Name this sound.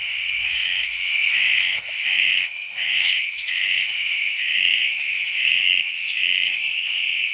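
frogs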